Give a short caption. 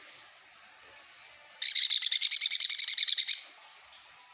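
Baby sun conure chick giving its rapid, pulsing food-begging call while being syringe-fed formula. There are two loud bouts.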